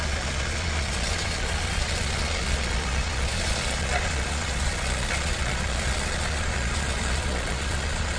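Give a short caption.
Skid-steer loader's engine idling steadily, a low rumble that holds an even speed.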